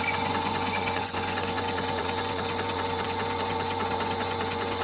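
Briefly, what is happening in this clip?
Small electric rotary handpiece (micromotor) running steadily with a whine.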